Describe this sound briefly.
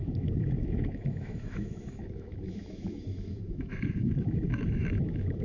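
Scuba regulator breathing heard underwater.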